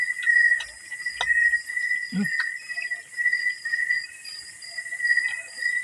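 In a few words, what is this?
insect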